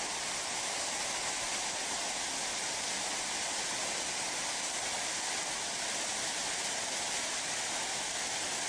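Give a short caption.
A waterfall: water falling steadily down a rock face, a constant even rush of noise with no breaks or changes.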